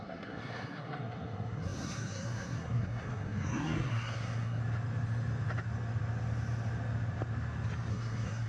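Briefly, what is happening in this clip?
Steady low hum of a firing steam boiler's burner running.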